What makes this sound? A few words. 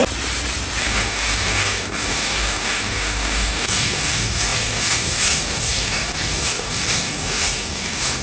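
scrubbing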